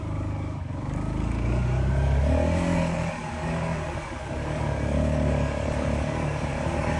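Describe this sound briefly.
Kawasaki KLR250 single-cylinder four-stroke engine running under a constantly changing throttle while riding a dirt trail.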